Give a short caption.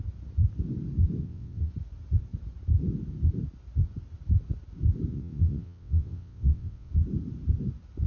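A person's heartbeat picked up by a microphone pressed against the chest: a steady run of low, dull thumps.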